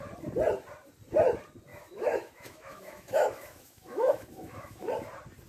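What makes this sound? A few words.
dog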